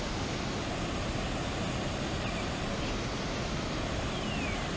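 Steady rushing outdoor noise, with a few faint high chirps, one of them a falling sweep near the end.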